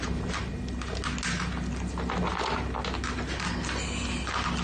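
Small dogs eating from a plastic food bowl: faint, irregular clicks and chewing.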